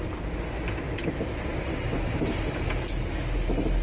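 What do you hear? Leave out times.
Scattered sharp metallic clicks and clinks of a spanner working on nuts at a truck's steering column, over a steady low rumble.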